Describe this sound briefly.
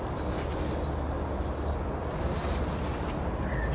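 Small birds singing.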